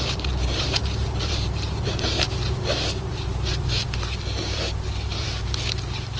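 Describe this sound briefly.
Knife blade shaving thin curls off a split stick of dry wood, a quick run of scraping strokes, carving tinder shavings for a campfire.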